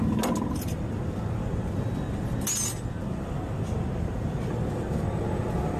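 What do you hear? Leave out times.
Steady low background rumble.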